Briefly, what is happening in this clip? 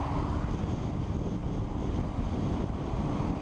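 Steady wind and road rush from a motorcycle at motorway speed, heard on a GoPro action camera's microphone, with the bike's engine running underneath.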